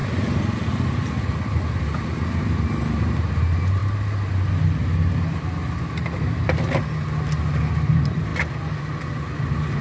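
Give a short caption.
A motor running steadily with a low hum that shifts slightly in pitch, and a few light clicks and knocks scattered through it.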